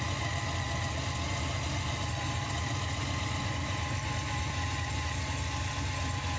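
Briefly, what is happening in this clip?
A car engine idling steadily: a deep, even rumble with a few faint steady whining tones above it.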